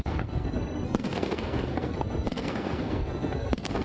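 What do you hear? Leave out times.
Many fireworks going off at once across a city: a dense, unbroken roll of bangs and crackling.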